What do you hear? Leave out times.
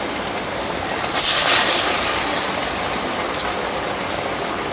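Horse gram vadai deep-frying in hot oil in a steel kadai: a steady sizzle.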